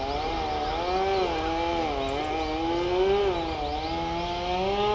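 A small engine running with a steady drone whose pitch wavers slowly up and down. Faint high bird chirps come now and then.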